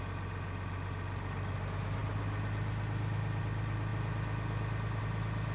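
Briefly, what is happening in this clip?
Truck's diesel engine running at low revs, heard inside the cab while it crawls in slow traffic.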